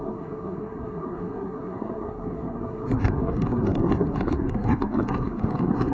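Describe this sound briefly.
Steady rumble of a bicycle rolling over asphalt, heard through a camera mounted on the bike.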